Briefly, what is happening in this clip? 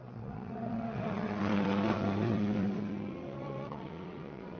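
A race car's engine passing at speed down the straight.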